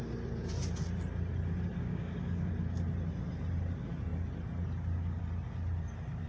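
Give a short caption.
Truck diesel engine running steadily, heard from inside the cab as a deep, even drone, with a few short knocks and rattles.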